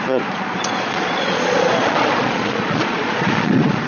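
Steady outdoor background noise, with rustling and a few light clicks from a handheld phone being swung around. A louder rustle comes near the end. No engine is running.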